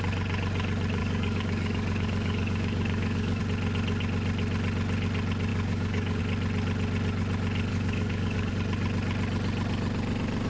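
Marine diesel engine idling steadily just after starting, with raw cooling water from its wet exhaust splashing into a tub. The good flow of water shows the raw-water cooling system is working. The engine is shut off right at the end.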